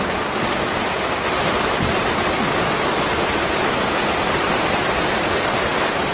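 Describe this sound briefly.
Mountain river rushing steadily over rock slabs and boulders in small cascades into pools, growing slightly quieter over the stretch.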